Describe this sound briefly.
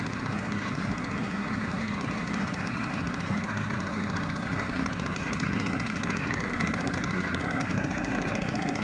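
Victa Sports 160cc two-stroke lawn mower engine running steadily at a constant speed, with an even rapid firing beat.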